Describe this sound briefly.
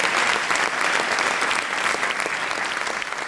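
Theatre audience applauding.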